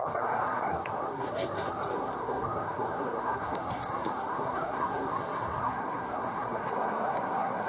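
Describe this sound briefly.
Air traffic control radio hissing on an open channel between transmissions, with faint traces of voices in the static.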